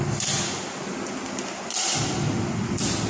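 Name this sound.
knock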